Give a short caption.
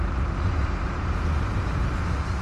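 Motor vehicle engine running steadily.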